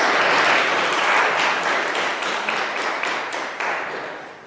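Audience applauding, loudest at first and dying away near the end.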